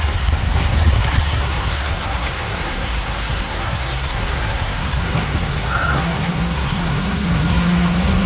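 Water running and splashing from a small decorative water wheel's wooden chute into a pond, a steady trickling rush. A low steady hum comes in about halfway, and a single brief chirp sounds near the middle.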